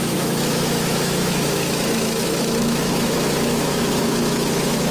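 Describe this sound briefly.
Remote-controlled tracked lawn mower running steadily as it cuts through tall grass and brush.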